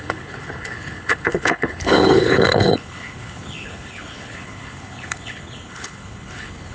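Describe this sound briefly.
A kitchen knife chopping raw mango on a wooden board.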